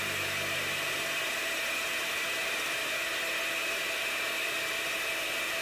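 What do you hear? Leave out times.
Electric hand mixer running at high speed, its beaters whipping warmed whole eggs and sugar in a glass bowl: a steady whir with a high whine. This is the first stage of beating the eggs for a sponge cake, while the foam is still thin and the beater tips barely reach it.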